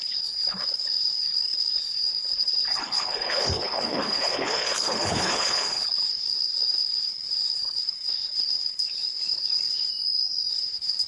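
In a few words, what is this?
water splash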